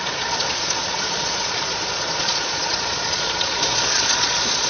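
Chopped onions sizzling in hot oil in an iron kadhai as more are scraped off a plate into it; the sizzle grows louder a little under four seconds in. Light clicks of a steel spoon against the plate.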